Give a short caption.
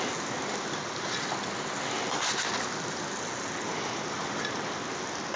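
A spatula working in a nonstick frying pan and setting mushroom steaks onto a ceramic plate: a few light knocks and scrapes.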